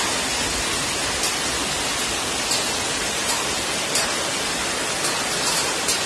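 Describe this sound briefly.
Steady heavy rain falling on a paved road and bare ground, an even hiss with scattered sharp ticks of individual drops striking close by.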